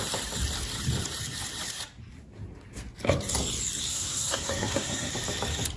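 Hexbug Scarab's vibration motor buzzing as the little robot bug scuttles across a cloth: a fast, dense rattle of tiny ticks. It drops out for about a second one and a half seconds in, then resumes and fades out near the end.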